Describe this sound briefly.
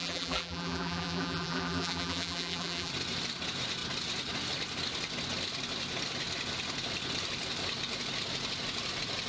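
F4U-1D Corsair's Pratt & Whitney R-2800 radial engine running steadily at idle.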